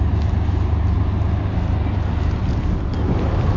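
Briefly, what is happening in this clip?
Wind buffeting the microphone as a steady low rumble, with faint rustles and steps through dry grass.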